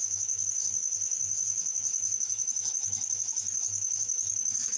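A cricket chirping steadily: one continuous high trill with a fast, even pulse, over a faint low hum.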